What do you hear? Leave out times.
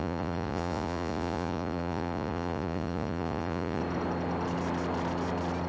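Cessna 182 Skylane's six-cylinder piston engine and propeller droning steadily at climb power after a go-around.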